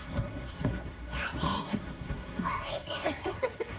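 A woman laughing in high-pitched bursts, most of it in the second half, over scattered knocks and rustles of a wet dog scrambling on couch cushions.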